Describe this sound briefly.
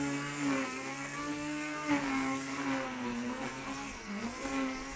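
Two-stroke brush cutter running at high revs, its pitch dipping briefly and recovering again and again as the line or blade cuts into grass and brush.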